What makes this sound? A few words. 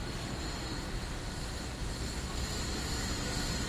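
traffic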